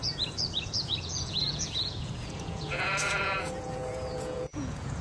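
Birds chirping in quick, repeated short calls, then a loud, wavering, bleat-like voice call for about a second, a little past the middle. A steady tone follows and cuts off sharply about four and a half seconds in.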